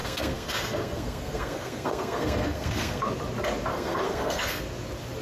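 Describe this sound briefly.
Bowling center ambience.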